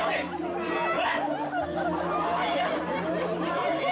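A performer's spoken stage dialogue: a man's voice talking steadily, its pitch swinging widely, over a steady low hum.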